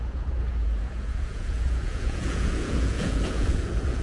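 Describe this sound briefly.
Wind buffeting the microphone in an uneven low rumble, over sea surf washing ashore.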